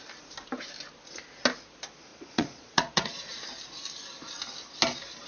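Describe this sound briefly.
A metal spoon stirring a boiling grape-syrup pudding mixture in a stainless steel pot, over a steady bubbling hiss.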